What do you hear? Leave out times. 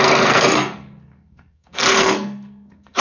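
Impact driver running a nut down a carriage bolt.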